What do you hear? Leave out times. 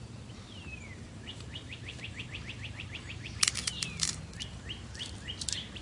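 Small songbirds calling: several rapid trills and short downward chirps.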